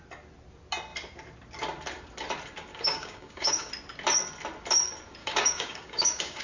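Hydraulic engine hoist being worked to lift an engine hanging in chains: a metal clank with a short high squeak on each stroke, about one every half second or so from about two and a half seconds in, with the chains clinking, after a few scattered knocks.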